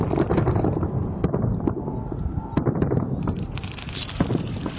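Fireworks going off: a string of sharp pops and crackles over a steady low rumble.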